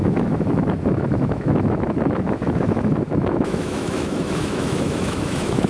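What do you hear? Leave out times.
Wind buffeting the microphone on an open boat at sea, with a rumbling wash of waves and water against the hull.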